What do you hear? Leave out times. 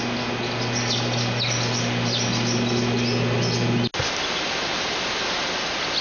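Swallows twittering: short, high chirps scattered throughout over a faint outdoor hiss.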